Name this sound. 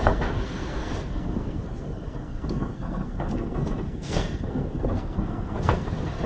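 roller coaster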